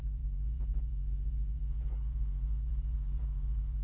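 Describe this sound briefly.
Loud, steady low electrical mains hum picked up by the recording.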